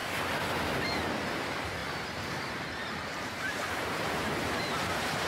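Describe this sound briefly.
Steady rush of ocean waves, with a few faint, short chirps scattered through it.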